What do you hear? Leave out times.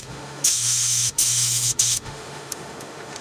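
TIG welding arc on a sheet-metal grille shell.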